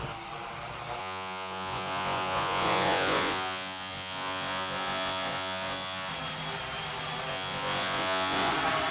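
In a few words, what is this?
quadcopter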